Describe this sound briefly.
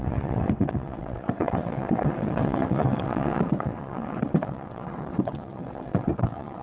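Alpine-slide sled running fast down its trough track: a steady rumble broken by many quick, irregular clacks and knocks.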